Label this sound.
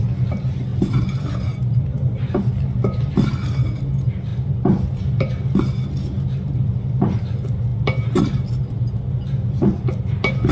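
skillet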